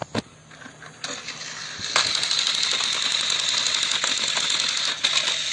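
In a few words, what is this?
toy train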